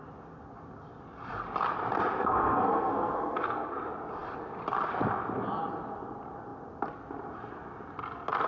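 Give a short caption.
Ice-hockey goalie skate blades scraping and carving the ice.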